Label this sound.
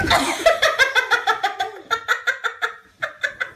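baby laughing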